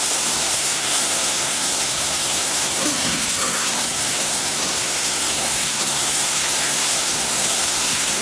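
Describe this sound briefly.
A steady stream of water pouring from an overhead pipe and splashing onto the shallow, wet floor of a splash pad: a close, constant rushing splash.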